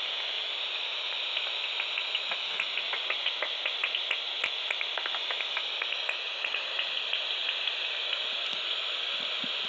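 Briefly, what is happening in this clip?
Magenta Bat5 heterodyne bat detector output: a steady hiss with rapid trains of dry clicks, bat echolocation calls brought down to an audible pitch as bats pass.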